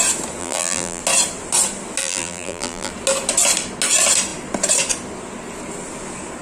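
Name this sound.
kitchenware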